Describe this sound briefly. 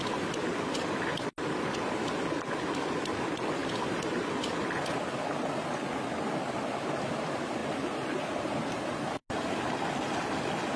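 Whole river fish frying in hot oil in a pan over a wood fire: a steady hissing sizzle.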